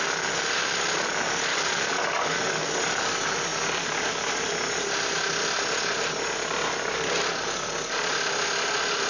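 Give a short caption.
Random orbit buffer with a wool pad running steadily against white gelcoat on a fiberglass daggerboard, buffing rubbing compound to a shine as the last stage of the repair.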